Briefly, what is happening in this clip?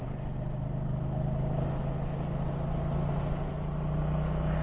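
Yamaha MT-07's parallel-twin engine running at a steady cruising speed on the road, its note held almost constant.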